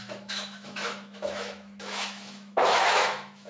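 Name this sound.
plastering trowel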